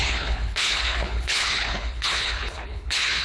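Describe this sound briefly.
A small glass juice bottle tumbling down marble stairs, striking each step with a sharp clink that rings briefly.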